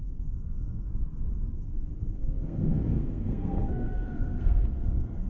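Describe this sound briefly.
Wind buffeting the camera microphone in flight under a tandem paraglider, a steady low rumble.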